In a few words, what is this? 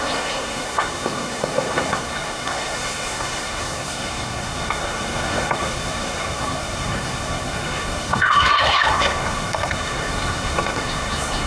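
turkey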